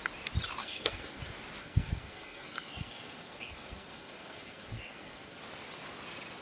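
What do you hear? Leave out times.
Scattered short bird chirps over a steady faint hiss, with a few low thumps.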